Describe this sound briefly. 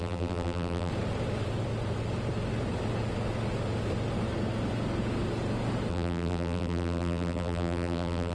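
Harley-Davidson Softail Slim's V-twin engine running steadily at highway cruising speed, with a steady low drone and a constant wash of wind and road noise.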